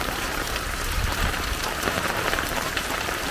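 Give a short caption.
Heavy rain falling steadily, an even hiss.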